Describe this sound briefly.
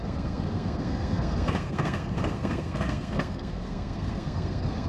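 Freight train of loaded covered hopper cars rolling steadily past, a continuous rumble of steel wheels on rail with repeated clacks as the wheelsets cross rail joints.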